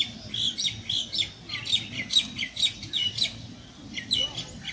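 A songbird singing a quick run of short, clear chirps, about four a second, that breaks off past the middle and picks up again briefly near the end.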